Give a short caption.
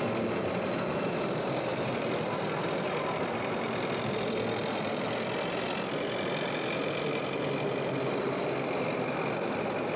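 Simulated diesel engine sound from a radio-controlled Scania R730 truck model's sound module, running steadily while the truck drives.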